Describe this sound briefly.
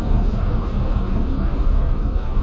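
A car driving, with a steady low rumble of engine and road noise.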